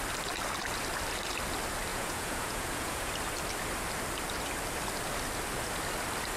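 Light rain falling on a pond: a faint, steady hiss with scattered drip plinks, a small cluster of them about half a second in.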